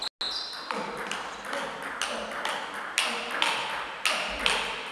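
Table tennis ball clicking off rackets and table in a rally, about two sharp hits a second, echoing in a large hall.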